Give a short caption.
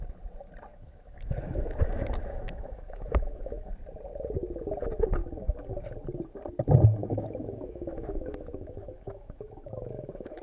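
Muffled underwater sound picked up by a camera held below the surface: water sloshing and gurgling around the housing, with scattered sharp clicks and knocks. The sound swells and fades several times.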